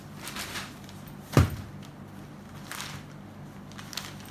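Cloth rustling as folded sarees are lifted and laid on a tabletop, with a single loud thump about one and a half seconds in.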